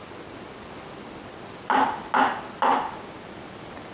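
Three sharp knocks about half a second apart, each ringing briefly: a toddler's cup striking a wooden end table.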